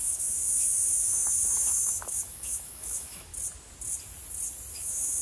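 Insect chorus: a steady high-pitched buzzing that swells and eases, with a low rumble underneath.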